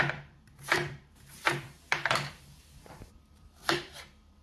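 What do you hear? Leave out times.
Chef's knife chopping a peeled potato into chunks on a wooden cutting board: about seven separate knocks of the blade on the board, unevenly spaced, with short gaps between.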